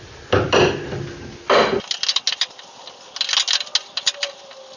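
Hand tools working a nut on the front suspension of a VW T3 bus: two sharp knocks, then from about two seconds in, runs of quick metallic clicks from a ratchet spanner as the nut is worked loose.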